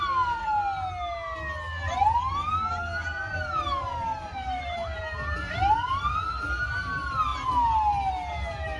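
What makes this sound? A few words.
siren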